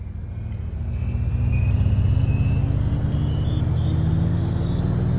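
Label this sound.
car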